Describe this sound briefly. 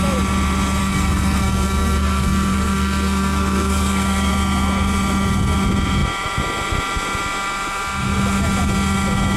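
Radio-controlled model helicopter's glow-fuel engine and rotors running steadily at hover, a high engine whine whose pitch rises and falls slowly several times.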